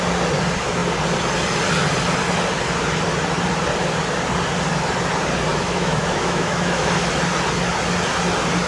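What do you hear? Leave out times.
Steady low drone of a ferry's engines under a constant rush of wind and sea, unchanging throughout.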